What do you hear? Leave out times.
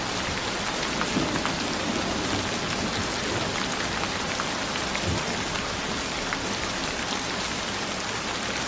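Steady rain falling on a surface, a dense even hiss dotted with small drop clicks.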